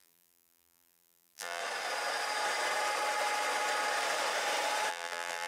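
Gaggia MDF flat-burr doser grinder switched on about one and a half seconds in and running, grinding coffee beans. Its motor starts abruptly and runs loud and steady, with a steady whine over the grinding noise.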